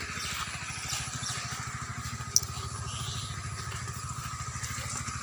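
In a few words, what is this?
engine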